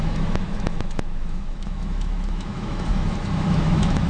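Car engine running at low speed during reverse parking: a low steady rumble, with a few faint clicks in the first second or so.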